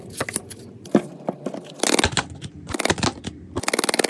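Tarot cards being shuffled and handled: scattered card snaps, then two quick fluttering runs of riffling cards, about two seconds in and again near the end.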